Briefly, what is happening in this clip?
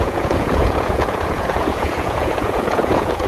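Wind rushing and buffeting over the microphone while riding an electric motorcycle at speed, with road noise underneath and a few short knocks.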